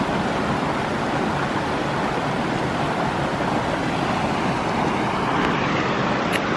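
Small mountain stream rushing steadily over rocks and logs.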